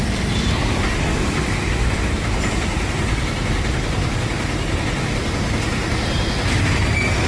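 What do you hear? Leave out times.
Steady traffic on a rain-soaked street: car and motorbike engines running and tyres on the wet road, over the noise of falling rain.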